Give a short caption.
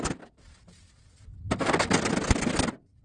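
Pneumatic air hammer with a long bent bit, hammering the sheet-steel fender from behind in short bursts of rapid strikes with brief pauses between them: dents in the fender are being worked out.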